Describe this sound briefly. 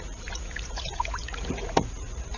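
Small splashes and drips of water as a bass held by the lip is lowered into weedy swamp water beside a kayak to be released.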